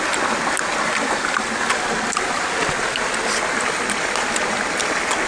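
Steady rush of flowing river water, with short sharp clicks at irregular spacing, about two a second, from a boy chewing and smacking his lips close by.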